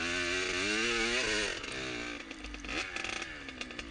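2000 Kawasaki KX80 two-stroke dirt bike engine revving high under throttle, its pitch wavering up and down. About halfway through the revs drop and it runs lower and uneven, with an irregular crackle.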